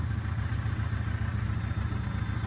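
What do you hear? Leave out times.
Lifan Lycan 250 EFI cruiser's V-twin engine being started.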